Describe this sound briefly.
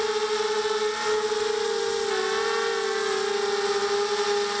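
FPV quadcopter's electric motors and propellers whining at a steady high pitch.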